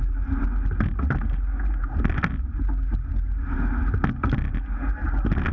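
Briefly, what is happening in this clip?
Sweep-oar rowing shell under way: water rushing and splashing along the hull and oar blades, with repeated sharp knocks from the oars and rigging through each stroke over a steady low rumble.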